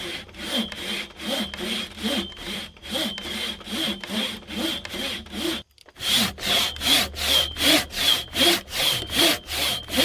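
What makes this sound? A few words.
hand saw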